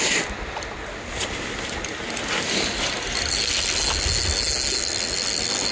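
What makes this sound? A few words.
fishing reel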